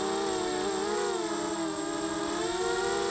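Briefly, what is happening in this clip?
ZMR 250 mini quadcopter's electric motors and propellers whining in flight, several motors at slightly different pitches that rise and fall together with the throttle.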